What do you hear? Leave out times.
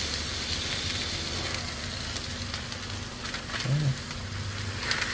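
Pork sausage sizzling on a hot Blackstone flat-top griddle.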